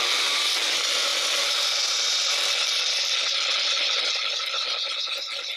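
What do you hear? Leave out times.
A few clicks and knocks as the mini blender's cup is fitted onto its base.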